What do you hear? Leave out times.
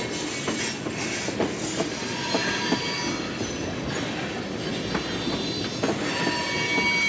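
Freight train cars rolling past steadily, the wheels clicking over the rail joints.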